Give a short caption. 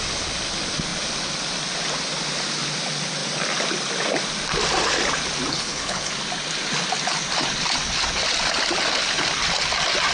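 Water sloshing and splashing as a metal sand scoop is worked through shallow water.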